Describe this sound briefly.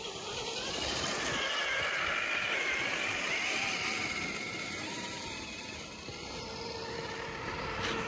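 Electric motors and geared drivetrains of radio-controlled scale crawler trucks whining as they drive through deep snow, the pitch rising and falling with the throttle.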